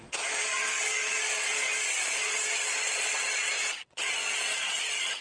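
Angle grinder with an abrasive cutoff wheel cutting through sheet steel: a steady high-pitched grinding with a faint motor whine underneath. It starts about a third of a second in and cuts out abruptly for a split second twice near the end.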